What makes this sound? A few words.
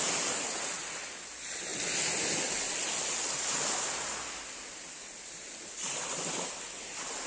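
waves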